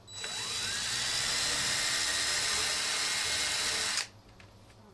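DeWalt cordless impact driver with a small drill bit spinning up and running steadily for about four seconds as it drills a pilot hole into a cabinet door, then stopping abruptly.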